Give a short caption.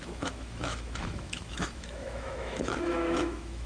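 Close-miked crunchy chewing of a sour green-mango salad: irregular crisp crackles and wet mouth clicks, eating-show style.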